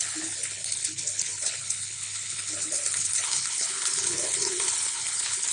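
Semolina-coated vegetable cutlets shallow-frying in oil in a nonstick kadhai over a low flame: a steady sizzle with many small crackles.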